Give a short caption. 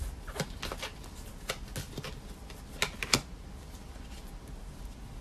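A deck of Wisdom of the Oracle cards being shuffled by hand.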